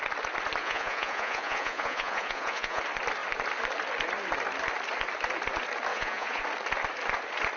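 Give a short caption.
Concert audience applauding steadily, with a dense wash of clapping.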